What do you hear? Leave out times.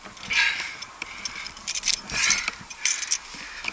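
A rock climber's heavy breathing during exertion.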